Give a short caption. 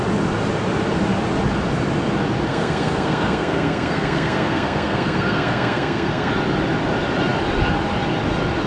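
Airbus A330 jet engines after landing, during rollout and slowing on the runway: a steady jet noise.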